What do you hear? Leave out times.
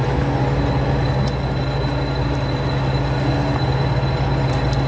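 Fishing boat's engine running with a steady, even drone.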